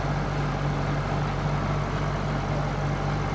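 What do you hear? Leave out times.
1989 John Deere 310C backhoe loader's four-cylinder diesel engine running.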